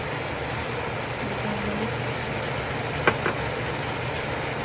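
Steady sizzling hiss from the stew pot with beef and chopped vegetables cooking over the heat, with two quick sharp clinks about three seconds in.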